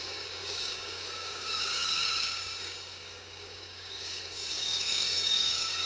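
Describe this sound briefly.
Subway train moving along the platform, its steel wheels squealing in shrill high tones over a rumble.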